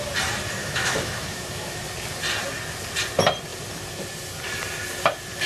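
Narrow-gauge 2-10-2 tank steam locomotive 99 7234 moving slowly, puffing out steam in short hissing chuffs about once a second, with a couple of sharp metallic clanks and a steady steam hiss from the jet escaping low beside its wheels.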